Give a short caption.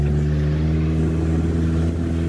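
Car engine running as it drives up a narrow hill road.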